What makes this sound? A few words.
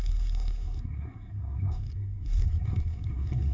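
car engine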